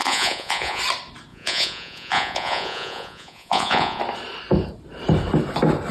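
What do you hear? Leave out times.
A spoon scraping and knocking against the inside of a plastic tub as its thick contents are scooped out into a ceramic bowl. The clinks and scrapes are irregular.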